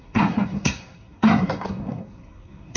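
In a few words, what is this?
concrete chunks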